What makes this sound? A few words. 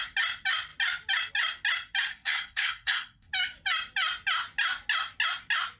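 turkey box call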